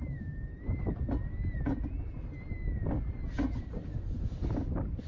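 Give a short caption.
Wind buffeting the microphone on the deck of a small boat at sea, a steady low rumble, with scattered knocks from the hull and fishing gear as the angler fights a fish.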